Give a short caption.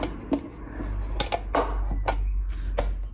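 Irregular small clicks and knocks, as of objects being handled.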